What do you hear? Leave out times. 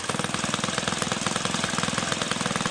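Electric starter cranking the O.S. 120 four-stroke glow engine of a radio-control model plane.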